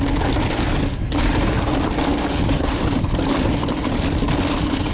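Mountain bike descending a rocky dirt trail: the tyres crunch and rattle over rock and gravel, with heavy wind buffeting the handlebar-mounted camera's microphone and a steady buzz underneath.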